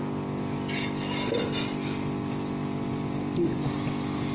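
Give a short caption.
Sharp metallic knocks of a spoon against a steel cooking pot.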